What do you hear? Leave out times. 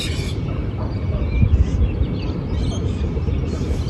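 Birds calling in short snatches several times.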